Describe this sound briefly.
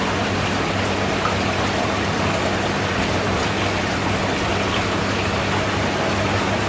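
Linear diaphragm pond air pump humming steadily under a constant rushing noise.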